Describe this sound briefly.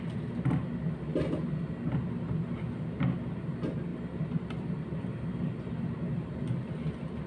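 Chef's knife cutting through a head of cabbage and striking the cutting board.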